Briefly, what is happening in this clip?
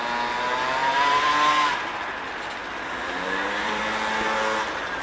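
A motor vehicle engine accelerating through the gears.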